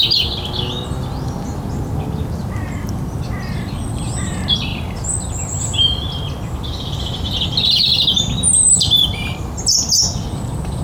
Vironvay, France - Robin
A small robin is furious I am here, in its home, and it says me hardly.